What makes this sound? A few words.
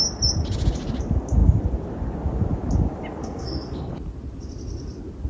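bird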